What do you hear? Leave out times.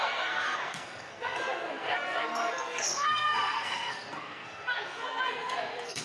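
Indoor volleyball rally in a gym: players' voices calling and shouting over one another, with a few sharp slaps of the ball being hit, echoing in the hall.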